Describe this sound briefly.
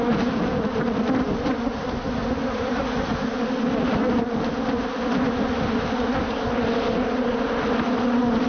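A swarm of honeybees buzzing in a steady, dense hum, many bees flying right around the microphone above opened hive boxes.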